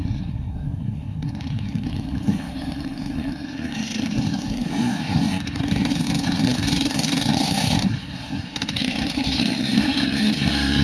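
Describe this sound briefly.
Two-stroke single-cylinder engine of a Honda CR125 motocross bike running hard across a field.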